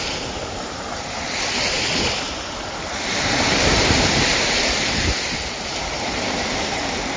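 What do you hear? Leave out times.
Small Caribbean Sea waves breaking and washing up a sandy beach.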